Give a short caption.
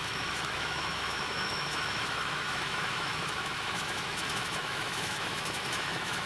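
Pilatus PC-6 Porter's engine and propeller heard from inside the cabin during the landing roll.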